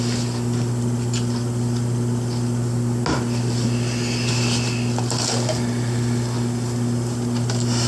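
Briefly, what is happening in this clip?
Scattered rustles and crinkles of a paper sheet and a few light knocks as a small painted figurine is handled and set down on it, over a steady low hum.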